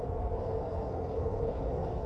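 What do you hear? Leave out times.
Steady riding noise from a moving bicycle: tyres rumbling on a paved trail, with wind buffeting the handlebar-mounted camera's microphone.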